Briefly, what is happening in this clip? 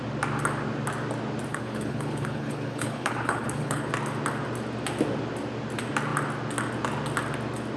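Table tennis balls being struck and bouncing.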